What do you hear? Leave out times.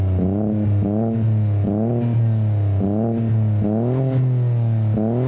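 MINI Cooper F56 1.5-litre turbocharged three-cylinder engine through a custom cat-back exhaust with a Vibrant straight-pipe muffler. It idles steadily.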